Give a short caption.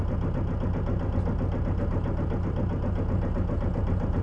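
Sailboat's inboard diesel engine running steadily under way, a constant low drone heard from inside the cabin.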